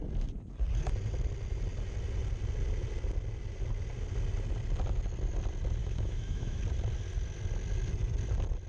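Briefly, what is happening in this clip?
Steady rumble of a radio-controlled car's tyres and chassis running over asphalt, heard through a camera mounted on the car itself.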